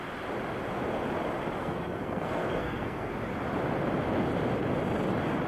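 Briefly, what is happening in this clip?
Airflow buffeting a camera microphone in paraglider flight: a steady rushing rumble and hiss that swells louder and eases off several times.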